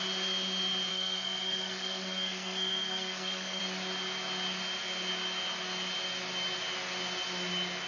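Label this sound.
orbital sander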